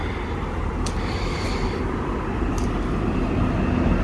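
Road traffic rushing past, with a low rumble, growing steadily louder as vehicles approach.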